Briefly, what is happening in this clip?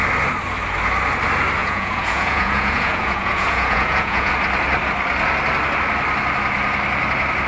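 Heavy diesel engine of a wheel loader running steadily, a low rumble with a thin whine above it, as the loader works against a wrecked truck.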